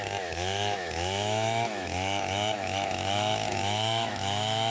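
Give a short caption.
Stihl chainsaw ripping lengthwise along a squared log.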